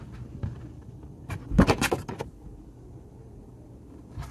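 A sheet of paper handled and turned over: a few short rustles and crinkles, the loudest a quick cluster about two seconds in, with quiet room tone between.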